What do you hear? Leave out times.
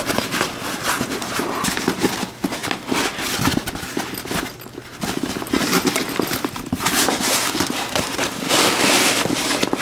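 A stiff panel sliding down into a soft-sided nylon cooler bag, with fabric rustling and scraping and irregular light knocks as the bag is handled.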